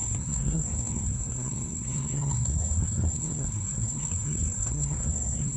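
Insects droning: one steady, high-pitched buzz that never lets up, over a low background rumble, with a couple of faint short chirps.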